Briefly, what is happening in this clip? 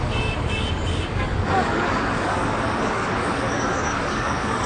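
City road traffic: a steady low rumble of passing cars and buses.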